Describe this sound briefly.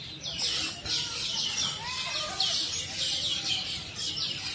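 Several birds chirping in the tree canopy.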